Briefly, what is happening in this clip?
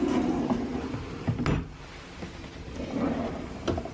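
Wooden drawers sliding on their runners.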